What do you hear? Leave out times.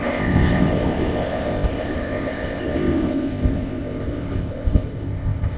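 DB class 146 electric locomotive pulling double-deck regional coaches slowly past the platform.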